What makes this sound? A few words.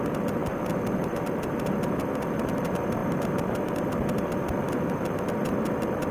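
paramotor engine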